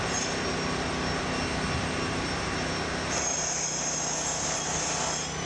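Steady engine noise with a low hum. A high whine joins about three seconds in and stops near the end, where the sound briefly cuts out.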